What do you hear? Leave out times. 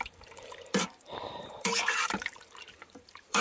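Slotted metal spoon stirring pieces of tripe in water in a stainless-steel pot: scattered small splashes and drips, with a few sharp clicks.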